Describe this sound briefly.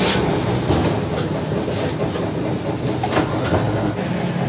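Paint shaker machine running with a can of freshly tinted paint clamped in it, mixing paint and tint: a steady mechanical rattle with a few light knocks.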